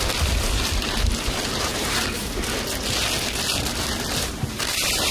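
Blue polyethylene tarp rustling and crackling as it is shaken out and spread by hand, in irregular rushes of crinkly plastic noise.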